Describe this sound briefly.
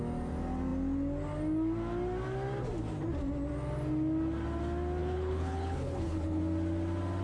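Toyota Supra's turbocharged 2JZ inline-six at full throttle on a drag pass, heard from inside the cabin.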